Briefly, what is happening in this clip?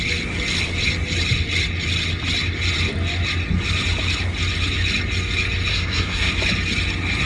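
Spinning reel cranked steadily, a fast fine whirring of its gears, winding in line on a tautog hooked in deep water. Under it runs a steady low hum.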